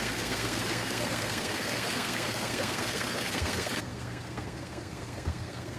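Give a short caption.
Water trickling and running steadily into a garden pond.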